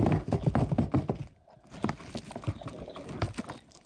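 Foil-wrapped chocolate truffles and their wrappers crinkling and clicking as they are handled. A quick run of sharp clicks comes in the first second or so, then fainter rustling.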